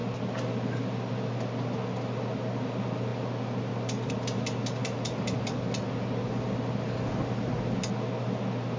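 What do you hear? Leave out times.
A steady mechanical hum with a strong low drone, like a fan or blower running.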